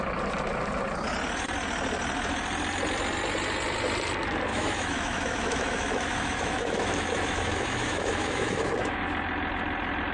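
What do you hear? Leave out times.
Truck engine running steadily at idle.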